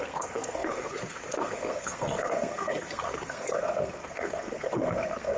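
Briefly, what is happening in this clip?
Steady rain falling, with many close drops ticking and water running on the road.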